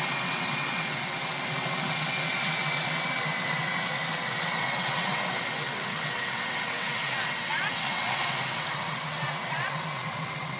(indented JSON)
{
  "title": "The Airport Pub",
  "date": "2010-09-30 15:20:00",
  "description": "Pub, family, airplane, children",
  "latitude": "53.36",
  "longitude": "-2.26",
  "altitude": "78",
  "timezone": "Europe/London"
}